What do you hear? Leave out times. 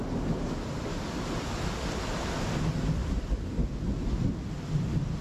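Heavy rain pouring down in a thunderstorm, with low rumbling thunder that swells and fades several times.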